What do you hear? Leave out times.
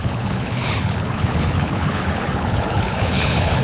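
Steady low rumble of wind on the microphone and bicycle tyres rolling over pavement while riding.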